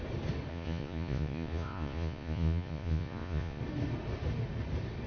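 Express passenger train running on the track, heard on board: a steady low rumble of wheels on rails.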